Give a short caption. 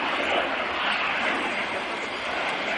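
Alpha Jet's twin turbofan engines running as the jet rolls along the runway.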